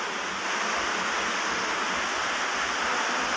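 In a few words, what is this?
metro train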